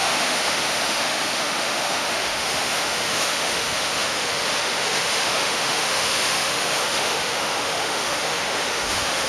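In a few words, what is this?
ocean surf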